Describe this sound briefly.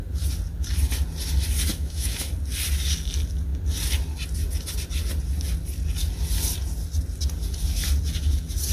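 Paper towel rustling and rubbing in many short, irregular scratchy strokes, over a steady low hum.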